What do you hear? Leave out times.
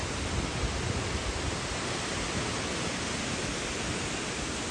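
Steady rushing noise of ocean surf and wind on a phone microphone.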